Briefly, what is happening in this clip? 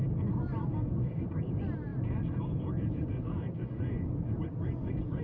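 Steady road and engine noise inside a moving car's cabin, with faint, indistinct talk over it.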